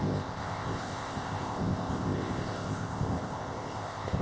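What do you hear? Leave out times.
Cessna 208B Grand Caravan's single turboprop engine at takeoff power as the aircraft runs down the runway: a steady engine and propeller drone.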